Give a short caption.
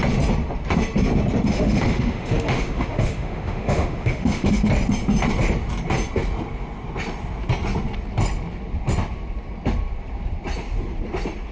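Passenger train coaches rolling past, their wheels clattering over rail joints and points in a rapid clickety-clack.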